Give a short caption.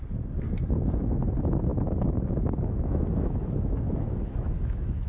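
Heavy wind rushing over the microphone of a camera on a Norco Aurum downhill mountain bike at speed, with tyre noise on the dirt trail. There are occasional sharp clatters from the bike over rough ground.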